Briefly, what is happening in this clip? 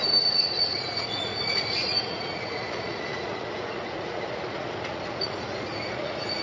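EMD E-unit diesel locomotive creeping onto a turntable, its engine a steady low hum under repeated high squeals from its brakes on the wheels.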